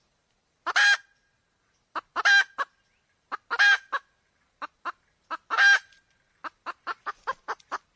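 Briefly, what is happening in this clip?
Red junglefowl hen calling.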